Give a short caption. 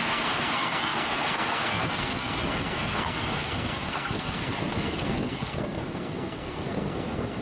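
John Deere 6930 tractor's six-cylinder diesel engine working steadily under load while pulling a reversible plough through grass ley.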